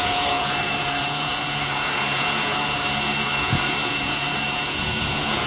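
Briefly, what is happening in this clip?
Blade 130X micro RC helicopter's electric motors and rotor blades whining steadily.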